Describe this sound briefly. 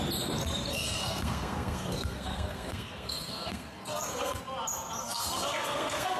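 Basketball bouncing on a hardwood gym floor with players' voices calling out, all echoing in a large sports hall.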